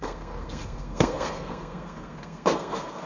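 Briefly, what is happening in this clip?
Tennis rally: sharp knocks of racket strikes and ball bounces.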